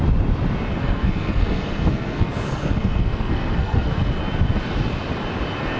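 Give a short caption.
Jet airliner engines running at taxi power: a steady, loud rush with a thin high whine.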